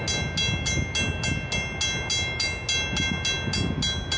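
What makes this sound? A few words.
crossing bell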